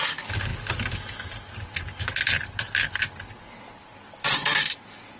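Hard plastic and metal parts clicking and rattling as the motor and spur gear assembly is worked loose and lifted out of a BSD Racing Flux Onslaught RC car chassis: a sharp click at the start, a rattle about two and a half seconds in, and the loudest clatter about four and a half seconds in.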